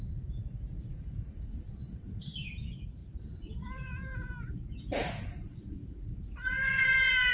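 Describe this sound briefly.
Domestic cats meowing.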